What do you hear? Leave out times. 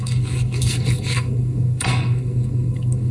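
Knife cutting around an avocado through its skin.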